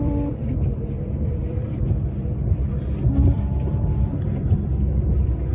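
Ford F-150 pickup running, a steady low rumble heard inside the cab while the wipers and washers are tested, with a steady whine that stops about half a second in.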